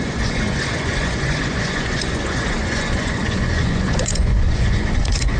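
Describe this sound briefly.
Spinning reel being cranked while reeling in a small hooked fish: a steady whir from the reel, with a few sharp clicks and a low rumble underneath.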